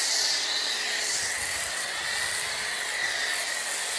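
Starq AWP 2.8 electric pressure washer running with a foam cannon, spraying shampoo foam onto the car: a steady hiss with a high, steady whine.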